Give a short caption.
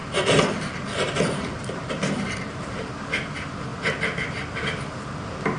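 Sharp hand chisel paring a wooden block, a run of short crisp slicing strokes as thin shavings come off.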